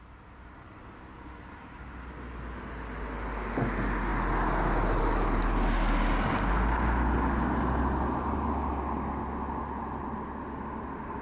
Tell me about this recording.
one minute for this corner: Za tremi ribniki, tranformer